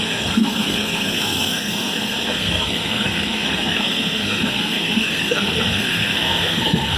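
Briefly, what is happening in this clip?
Commuter-rail passenger coaches rolling past along the platform: a steady rushing noise of wheels on rail.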